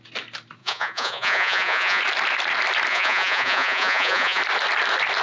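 Small audience applauding: a few scattered claps about half a second in, building into steady full applause.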